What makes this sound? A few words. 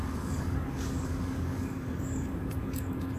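cat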